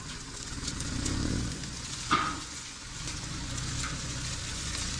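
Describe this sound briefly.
Small farm tractor's engine running steadily at low speed while it tows a camelback ditch pump.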